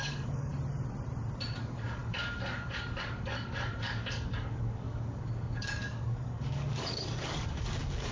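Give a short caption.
Steel bolts, washers and nuts clinking and clicking as they are fitted and hand-tightened on a steel strongman yoke.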